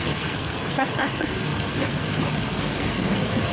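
Steady outdoor background noise, with a few short distant calls about half a second in. Near the end comes a run of light clicks from a spinning fishing reel being handled.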